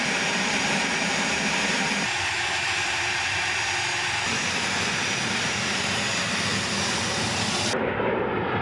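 A-10 Thunderbolt II's twin TF34 turbofan engines running with a steady whine. Near the end the sound changes to an A-10 passing in flight, its pitch falling.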